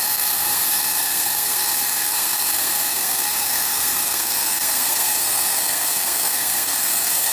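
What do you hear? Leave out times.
Large face-milling cutter on a double-column milling machine cutting a metal workpiece: a steady hissing machining noise with a couple of steady high-pitched tones from the spindle and cutter.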